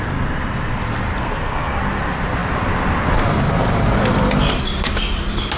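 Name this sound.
knife chopping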